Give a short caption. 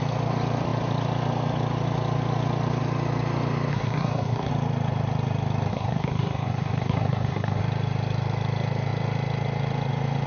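A small engine running steadily at an even pitch.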